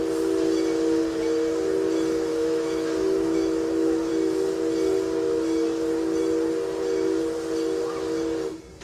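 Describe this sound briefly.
Chime steam whistle of a small propane-fired park steam locomotive, sounding a chord in long held blasts broken by a few short pauses, loudest just before the last blast, with steam hissing all the way through.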